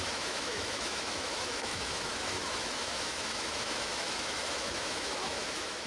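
Steady, loud rush of a mountain stream spilling over a small waterfall and rocks. It cuts in abruptly at full strength.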